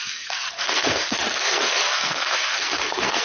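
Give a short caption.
Rustling and crackling of leaf litter and twigs underfoot in forest undergrowth: irregular clicks and snaps over a dry hiss.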